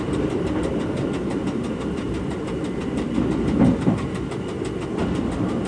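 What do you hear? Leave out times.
Volvo diesel engine of a rebuilt Y1 railcar running steadily as heard in the driver's cab, with wheels clicking over rail joints and points.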